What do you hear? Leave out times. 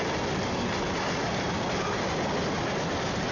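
Loud, steady noise of a freight train's steel covered hopper cars rolling past, their wheels running on the rails.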